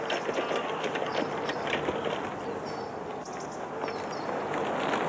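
Crisp packet crinkling in a person's hands: many quick crackles over a steady outdoor background hiss.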